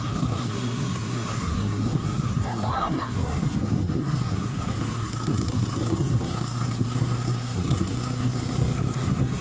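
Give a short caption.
Vehicle engine running steadily, heard from on board while riding along a paved road, with road and wind noise.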